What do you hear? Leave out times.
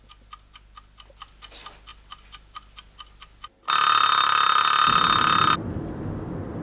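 Wind-up mechanical timer on a chrome toaster ticking quickly and evenly, growing slowly louder.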